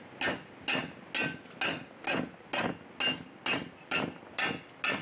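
A hammer beats the bent steel blade of a post hole digger against a small cast-iron anvil, straightening it. The blows come steadily, about two a second, and each gives a short metallic ring.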